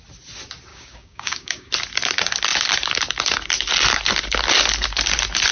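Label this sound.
card pack wrapper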